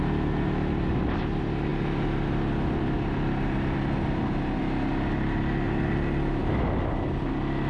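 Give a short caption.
ATV engine running steadily with a low, even drone, its pitch shifting slightly a few times.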